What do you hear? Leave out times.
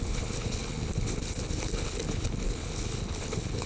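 Fine snow grains pattering and hissing against a camera sitting in the snow, a dry crackling hiss that swells a few times.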